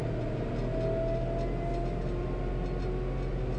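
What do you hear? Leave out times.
Fendt tractor's engine and drivetrain running while driving, heard from inside the cab as a steady drone with a whine on top.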